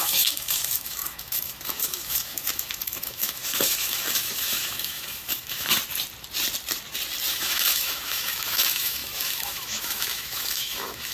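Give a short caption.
Plastic bubble wrap crinkling and rustling as it is handled and unwrapped, with scattered sharp clicks.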